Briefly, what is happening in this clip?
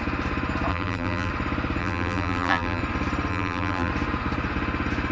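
The 7 hp single-cylinder gas engine of a Woodland Mills HM122 band sawmill idling steadily while no cut is being made. Over it come a few sharp wooden knocks as a squared timber is shoved about on the steel bed.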